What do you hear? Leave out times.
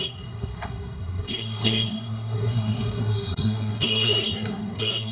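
Vehicle horns tooting in short blasts over street traffic, five or so times.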